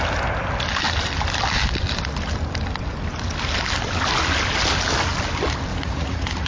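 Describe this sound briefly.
Wind blowing across the microphone at the waterside.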